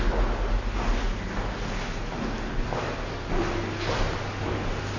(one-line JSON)
{"title": "train station, Maribor - toilet doors, the gents", "date": "2014-06-20 19:19:00", "description": "public toilet ambience", "latitude": "46.56", "longitude": "15.66", "altitude": "271", "timezone": "Europe/Ljubljana"}